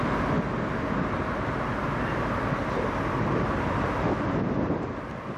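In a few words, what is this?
truck engine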